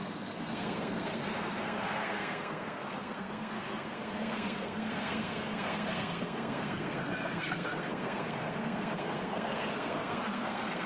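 Empty double-stack well cars of a BNSF intermodal freight train rolling past with a steady rumble and rattle of steel wheels on rail. A faint wheel squeal fades out at the start, and another brief one comes about six and a half seconds in.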